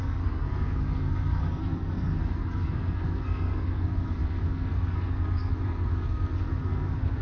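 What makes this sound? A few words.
truck engine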